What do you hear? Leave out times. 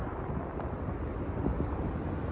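Electric passenger train approaching and passing close by.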